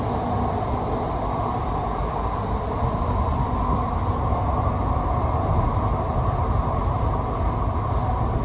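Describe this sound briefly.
Steady running noise of a vehicle in motion.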